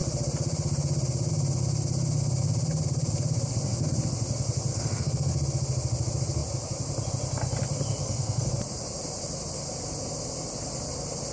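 A low, pulsing engine-like rumble that runs for about nine seconds and then cuts off suddenly, over a steady high chirring of insects.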